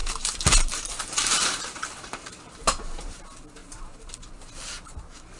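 Foil trading-card pack wrapper crinkling as it is handled, fading over the first two seconds, with a couple of sharp clicks as cards are handled, then only faint rustling.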